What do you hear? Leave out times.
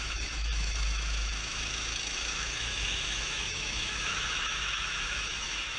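Racing kart engine running on track, its pitch rising and falling with the throttle, half buried under steady wind rush and buffeting on the onboard camera's microphone.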